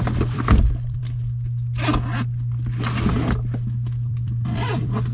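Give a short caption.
Scraping and knocking of PVC condensate drain pipe and fittings being worked back together by hand.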